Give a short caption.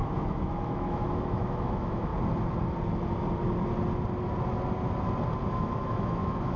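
Turbocharged 2.3-litre four-cylinder (K23A1) of a tuned 2007 Acura RDX under full throttle in third gear, heard from inside the cabin, its note climbing slowly and steadily as the SUV accelerates from 60 toward 100 mph, with road and wind noise under it.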